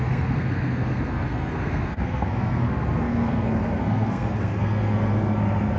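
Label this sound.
road traffic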